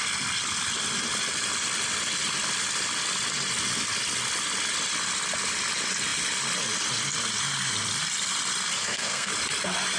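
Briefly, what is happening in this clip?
Bathroom sink tap running steadily, a constant hiss of water.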